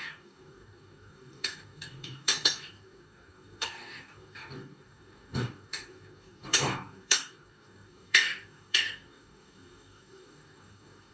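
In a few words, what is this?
cutlery on plate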